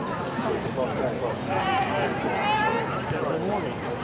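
Several voices of players and spectators calling out at once across a soccer field, overlapping and indistinct, with the calls strongest around the middle.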